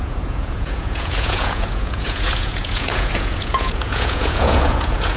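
Aluminium foil and a small plastic food packet crinkling and rustling as they are unwrapped by hand, starting about a second in, with a few sharper crackles.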